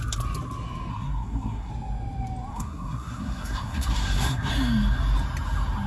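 Emergency vehicle siren: a wail that falls slowly in pitch, sweeps back up about two and a half seconds in, then switches to a fast warbling yelp, over a low rumble.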